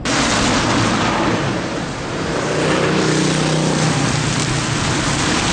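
Road traffic noise that cuts in suddenly just after the start, with a motor vehicle passing around two and a half to three and a half seconds in, its engine hum swelling and fading.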